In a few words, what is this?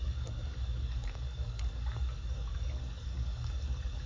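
man groaning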